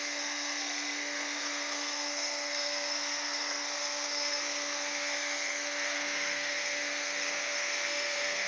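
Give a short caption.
Router motor serving as the spindle of a CNC router, running at a steady high speed while a small ball-nose bit carves a finishing pass in a wooden blank: a constant motor whine with the hiss of the cut.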